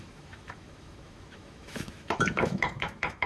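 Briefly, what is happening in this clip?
Kitchen prep clatter.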